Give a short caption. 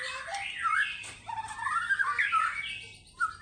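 White-rumped shama singing.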